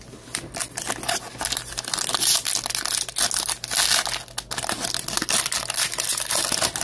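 Foil wrapper of a 2021 Topps Series 1 baseball card pack crinkling and tearing as it is picked up and ripped open by hand, a run of irregular crackles that grows busier about one and a half seconds in.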